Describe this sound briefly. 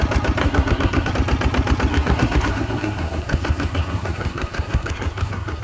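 Kubota walking tractor's single-cylinder diesel engine chugging steadily as it pulls a disc plough through the soil.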